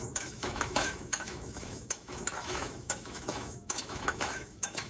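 A spatula scraping and knocking against a hammered aluminium kadai while stirring rice, coriander seeds and whole spices as they roast, the grains rattling in the pan. The strokes come as irregular sharp clicks and scrapes, several a second.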